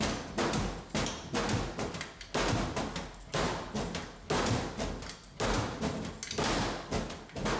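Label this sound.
sheet metal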